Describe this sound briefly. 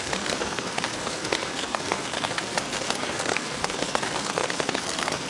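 Heavy rain falling on a nylon poncho shelter overhead: a steady, dense patter of countless drops.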